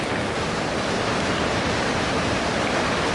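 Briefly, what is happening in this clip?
Ikawa Line train running across a steel bridge, its wheels clattering steadily on the rails as it draws close.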